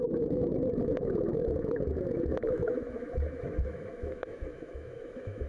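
Freestyle swimmer's strokes and kick heard underwater: dense churning and bubbling water that slowly fades as the swimmer moves on. Low thuds come in the second half, and a few sharp clicks.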